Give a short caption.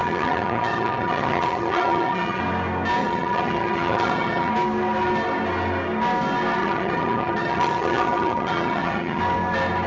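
Church bells swinging and ringing at very close range in the belfry, the nearest being the Stephanus bell of St. Stephan.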